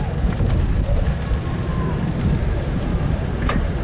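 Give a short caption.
Wind buffeting the camera microphone during a bike ride, a steady low rumble throughout.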